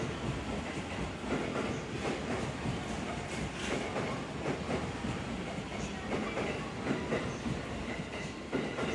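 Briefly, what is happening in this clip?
JR E233 series 1000 train with Mitsubishi IGBT-VVVF inverter drive accelerating away from the platform.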